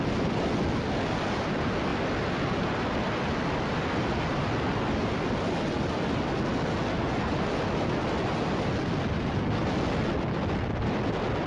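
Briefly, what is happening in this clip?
Steady, loud rushing of wind buffeting the microphone of a moving vehicle, with no engine note standing out.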